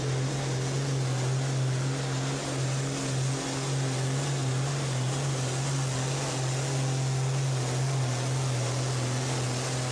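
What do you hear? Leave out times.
Green John Deere hot farm pulling tractor's diesel engine running hard while pulling the sled, a loud, steady drone that holds one pitch.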